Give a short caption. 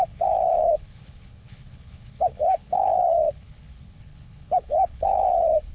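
Spotted dove cooing: repeated phrases of two or three quick short notes ending in a longer, slightly falling coo.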